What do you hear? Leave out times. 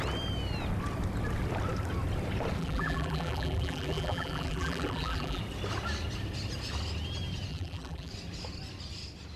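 Outdoor shoreline ambience.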